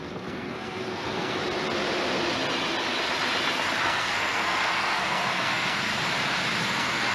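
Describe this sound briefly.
Rolling-highway freight train behind a red electric locomotive, lorries riding on flat wagons, passing at speed.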